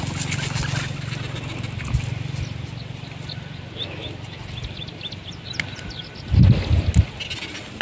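Handling noise from a nylon cast net being worked by hand as a small fish is picked from the mesh: faint rustles and ticks, then a few low thumps and two sharp clicks near the end. A low steady rumble fades out over the first few seconds.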